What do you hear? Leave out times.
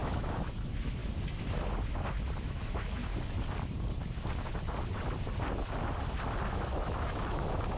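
Wind buffeting the microphone and water rushing past the hulls of an A-Class racing catamaran sailing at speed, a steady rumbling noise throughout.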